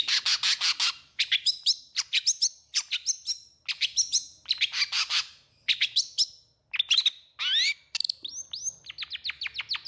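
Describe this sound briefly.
Long-tailed shrike (pentet) singing agitatedly.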